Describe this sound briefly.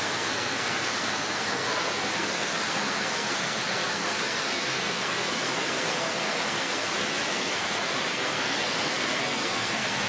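A steady, even hiss with no distinct events, unchanging throughout.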